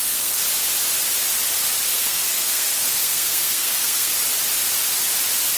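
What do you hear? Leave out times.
Loud, steady hiss of static, strongest in the high range and unchanging throughout, with no sound of the match coming through.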